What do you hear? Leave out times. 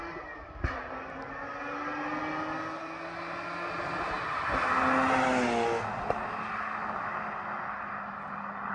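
Mazda RX-8's two-rotor Renesis rotary engine through a TRC aftermarket exhaust, accelerating hard toward the listener, rising in pitch through a gear, dropping in pitch, and rising again.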